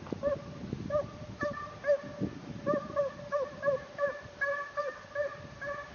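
Estonian hound baying on a brown hare's trail: a faint, rapid run of short yelping calls, two or three a second, the voice a hunting hound gives while it chases the hare.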